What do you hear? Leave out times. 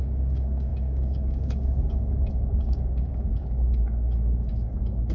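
2017 Corvette Grand Sport's 6.2-litre V8 running at an easy cruise, heard from the open-top cabin as a steady low engine and road rumble.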